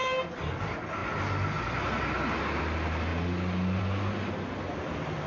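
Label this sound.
vehicle horn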